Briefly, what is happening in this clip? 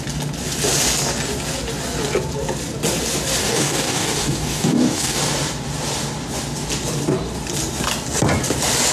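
Packaging being handled during unboxing: paper and plastic rustling and crinkling.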